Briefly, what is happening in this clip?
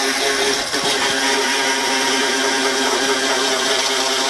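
Small electric die grinder with a sanding drum running steadily as it sands the varnish off a plastic car bumper part to prepare it for welding.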